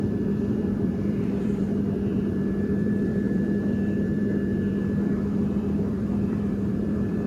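A steady low hum under faint hiss, unchanging throughout: room tone.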